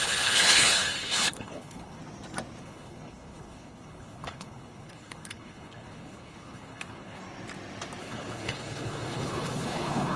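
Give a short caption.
Cordless drill/driver driving screws into a new RV city water inlet flange.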